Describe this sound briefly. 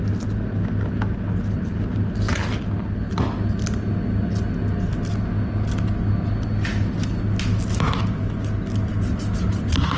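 Kitchen knife cutting and scraping through raw mackerel on a plastic cutting board, with irregular sharp taps and knocks of the blade on the board.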